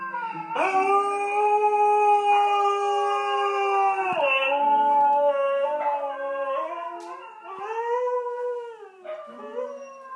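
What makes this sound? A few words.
dog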